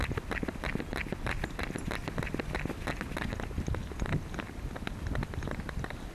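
Quick, irregular taps and clicks of a cairn terrier on the move, picked up by a keyfob camera strapped to its back, with a low rumble of camera jostling at the start. The taps come thick for about four seconds and then thin out.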